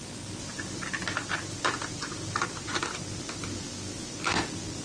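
Light plastic clicks and rattles of a clear cassette tape being handled and seated in a Sony portable cassette player, then a sharp snap about four and a half seconds in as the player's cassette door is pressed shut.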